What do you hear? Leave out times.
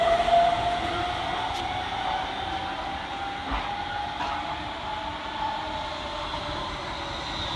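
Copenhagen Metro driverless train's inverter-fed traction motors whining as it pulls away: several tones glide steadily upward in pitch while the sound fades into the distance.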